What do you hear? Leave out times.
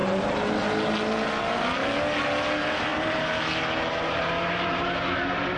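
A Nissan GT-R and a Corvette at full throttle in a roll race. Their engines climb steadily in pitch, stepping through gear changes.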